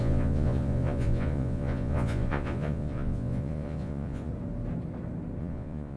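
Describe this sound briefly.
Laundromat sounds.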